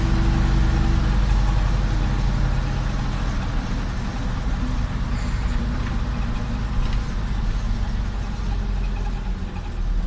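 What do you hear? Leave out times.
Jelcz 043 bus's diesel engine running under way, heard inside the cabin, with a steady hum and a held mid tone through most of the run.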